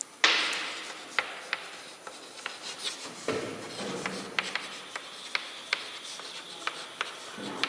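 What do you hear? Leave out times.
Chalk writing on a blackboard.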